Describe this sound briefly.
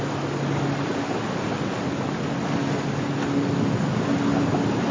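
Motorboat engine running through rough inlet waves.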